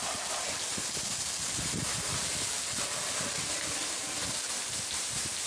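Steady hiss of a water spray from a hose striking the front of a truck camper, rinsing off sprayed-on bug remover.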